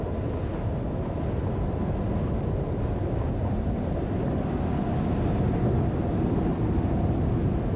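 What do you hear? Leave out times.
A steady, even rushing noise, loud and unbroken, with no speech.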